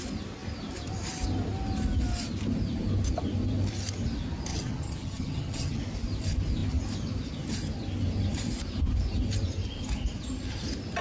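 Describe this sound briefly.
Chickens clucking and small birds chirping, with soft knocks and scrapes of a knife slicing an aloe vera leaf into a small bowl.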